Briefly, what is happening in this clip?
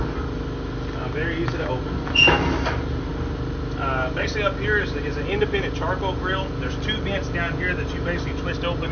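Heavy quarter-inch steel smoker doors being swung open on their counterweighted hinges.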